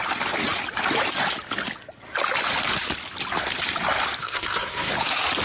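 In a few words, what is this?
water splashing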